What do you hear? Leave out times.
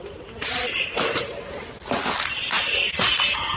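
Rustling and crinkling of hanging strands brushed aside as someone pushes through them, in a string of irregular sharper swishes.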